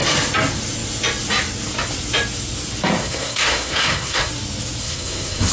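Metal kitchenware clinking and knocking as a wire draining rack is handled on the counter beside the stove, with a louder brief clatter near the end, over a steady low hiss.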